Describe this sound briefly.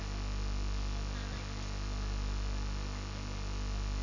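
Steady electrical mains hum from the microphone and sound system: a low, even buzz with several overtones, swelling and easing slightly.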